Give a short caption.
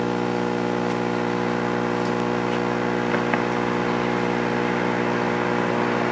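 Steady electrical hum with a stack of evenly spaced overtones that never changes pitch.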